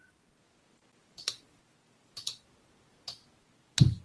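Four faint, sharp computer clicks about a second apart, from a mouse and keyboard in use, heard through a video-call microphone.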